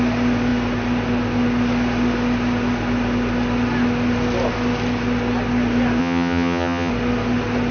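Steady machinery hum from a river motor ship, with one strong constant tone over a low drone and even noise, unchanging throughout.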